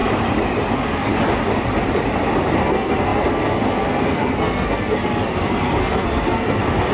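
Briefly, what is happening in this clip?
Electric-hauled passenger train passing close by.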